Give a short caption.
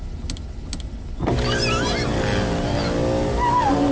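Car power window motor running steadily as the side window glass rises.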